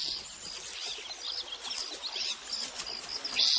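Outdoor wildlife ambience: small birds chirping in short, repeated high calls, with a brief high buzz at the start and again near the end, like an insect.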